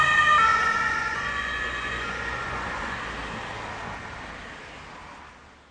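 Ambulance siren passing by: its pitch drops as it goes past, then it fades steadily into the distance and cuts off near the end. The lowered pitch is the Doppler shift of a siren moving away from the listener.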